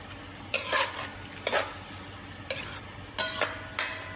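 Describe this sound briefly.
Minced pork sizzling in oil in a wok while a utensil stirs it, scraping and knocking against the pan at irregular intervals, a few of the strikes ringing briefly.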